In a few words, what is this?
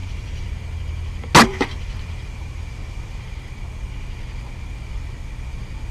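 air rifle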